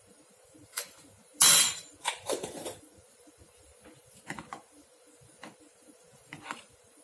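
Metal cutlery clattering on a measuring cup and board: a single loud scrape-clatter about one and a half seconds in, as the sugar spoon is set down, then sparse light clicks of a thin metal utensil stirring sugar into barbecue sauce in the cup.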